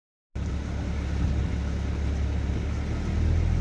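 Steady low rumble of a motorized outrigger boat's (bangka's) engine running underway, starting about half a second in and growing slightly louder near the end, with water and wind noise above it.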